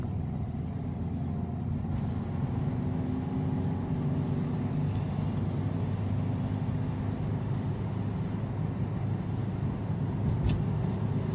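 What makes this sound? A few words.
car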